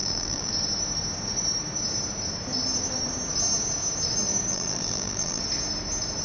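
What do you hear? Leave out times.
Steady, high-pitched shimmering chirr that runs without a break.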